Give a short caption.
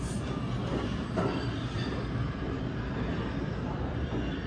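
An R142 subway train pulls out of the station and runs along the platform: a loud, steady rumble of wheels on rail, with faint high wheel squeal coming and going.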